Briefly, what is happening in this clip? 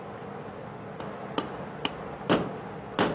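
Light hammer taps on a steel nail held against a gas-stove burner jet, widening the jet's orifice to convert the stove from LPG to natural gas.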